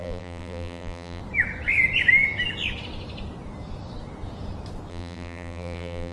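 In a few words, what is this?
songbird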